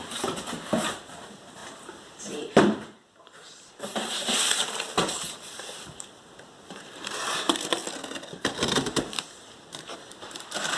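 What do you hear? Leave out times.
Hands rummaging through polystyrene packing peanuts and handling cardboard boxes: rustling in irregular bursts.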